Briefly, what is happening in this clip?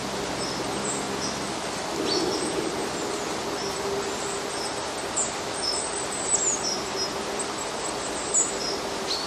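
Woodland ambience with small birds calling: many short, high-pitched chirps and down-slurred notes scattered throughout over a steady background hiss.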